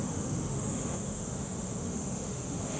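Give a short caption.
Steady high-pitched insect drone over a low background rumble.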